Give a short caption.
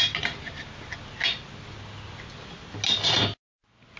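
Thin aluminium strips clinking and rattling as they are handled.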